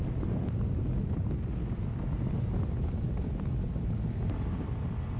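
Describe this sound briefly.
Motorcycle engine running under way, with heavy wind noise on a helmet-mounted microphone; the engine pitch climbs a few times as the bike accelerates through the gears.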